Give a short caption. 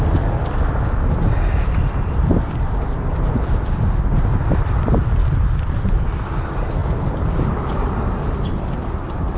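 Steady low wind rumble buffeting an action camera's microphone during a walk outdoors, with a few faint ticks scattered through it.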